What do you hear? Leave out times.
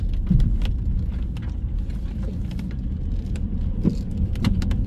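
Car road noise heard from inside, a steady low rumble with many small clicks and rattles.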